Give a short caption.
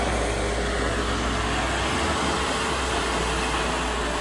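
Vehicle engine running steadily during a mud recovery, with heavy wind rumble on the microphone.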